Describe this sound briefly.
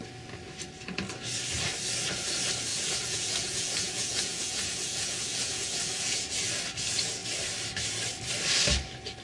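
Hand-sanding cured oil paint on a pine speaker box with 400-grit sandpaper, a steady rubbing hiss broken by pauses and a few louder strokes.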